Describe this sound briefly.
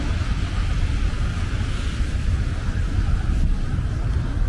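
Wind buffeting the microphone in a gusty low rumble, over the hiss of small waves washing onto a sandy beach.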